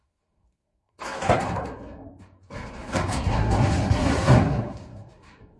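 Corrugated metal roofing sheet scraping and rattling as it is shoved up over the top of a concrete-block wall. It comes in two noisy stretches, the first starting suddenly, the second longer and trailing off.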